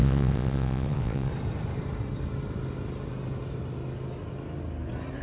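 John Deere Z-Trak zero-turn riding mower's engine running steadily under way, a low drone that gets a little quieter over the seconds.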